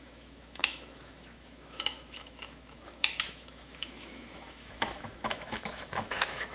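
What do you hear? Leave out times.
Scattered metallic clinks and scrapes as a chainsaw muffler and its small hardware are handled by hand.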